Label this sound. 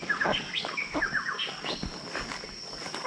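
birds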